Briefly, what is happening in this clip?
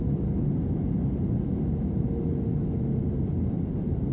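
Steady cabin noise inside an Airbus A320 airliner in flight on its descent: a low rumble of engines and airflow.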